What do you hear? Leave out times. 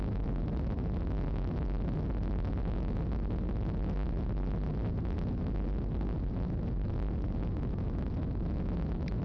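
Jet engines of a Boeing 737-800, its CFM56-7B turbofans, at climb thrust, heard from inside the cabin as a steady, loud rushing drone during the climb-out after takeoff.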